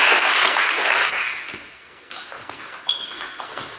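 Clapping fades out over the first second or two. Then, about two seconds in, a table tennis rally starts: the ball clicks sharply off the bats and the table several times.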